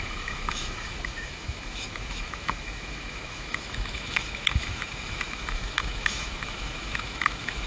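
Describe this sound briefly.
Low steady rumble of a small aluminium rescue boat with an Evinrude outboard moving slowly through floodwater, with scattered sharp ticks now and then.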